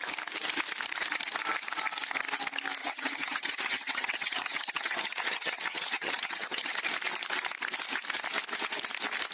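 Crowd applauding steadily, a dense clatter of many hands clapping, with voices faintly underneath.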